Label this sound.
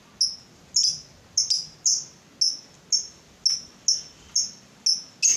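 lovebird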